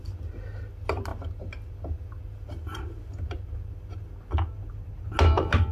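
New brake shoes and springs clicking and tapping against the steel backplate of a Ford Consul Mk1 rear drum brake as they are fitted by hand. A louder metallic clank with brief ringing comes about five seconds in.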